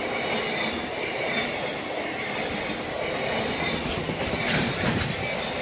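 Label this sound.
freight train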